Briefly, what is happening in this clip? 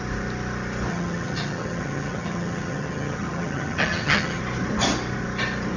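Steady low hum of a running machine.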